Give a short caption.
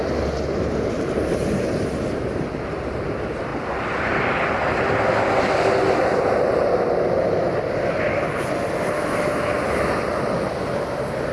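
Sulzer-engined 060-DA (LDE2100) diesel-electric locomotive working a freight train. Its engine drones steadily.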